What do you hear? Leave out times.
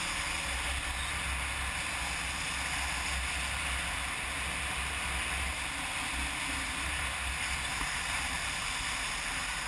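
Kawasaki KLR 650 single-cylinder dual-sport motorcycle running steadily at road speed, mixed with wind rushing and buffeting over the bike-mounted camera's microphone.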